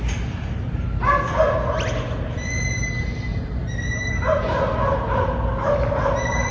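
A sheepdog handler's whistle commands: three held high whistle notes directing the working dog. Two lower wavering calls come in between them.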